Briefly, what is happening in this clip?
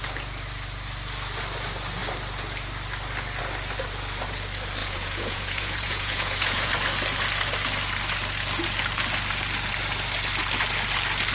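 Water jetting from a pipe and splashing into a fish pond.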